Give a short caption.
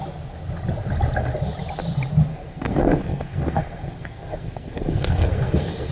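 Scuba diver breathing underwater.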